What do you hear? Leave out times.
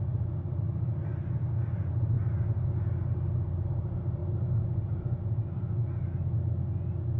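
A steady low rumble with a constant hum runs throughout.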